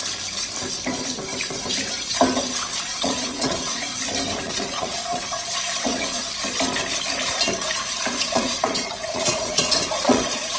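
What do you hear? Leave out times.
Warm milk pouring from a glass measuring cup into a pot, a steady splashing hiss, while a wire whisk clicks and scrapes against the pot, whisking the milk into a roux for a white sauce.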